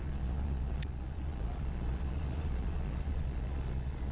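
Steady low rumble of a car driving on a wet road, heard from inside the cabin, with a single sharp click about a second in.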